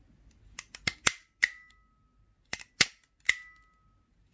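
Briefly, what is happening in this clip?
Hand-held plastic-bodied stapler squeezed and released over and over, giving sharp mechanical clicks.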